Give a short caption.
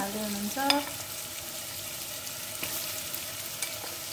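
Chicken pieces frying and sizzling in masala in a stainless steel pot, stirred with a spatula that scrapes against the pot.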